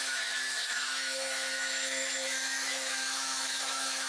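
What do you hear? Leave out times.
Handheld power carving tool running at high speed against wood, with a buzzing hiss over the motor tone.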